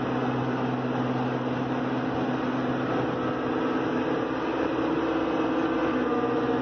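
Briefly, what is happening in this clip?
John Deere tractor engine running steadily, heard from the operator's seat, its pitch stepping to a slightly different level a couple of times.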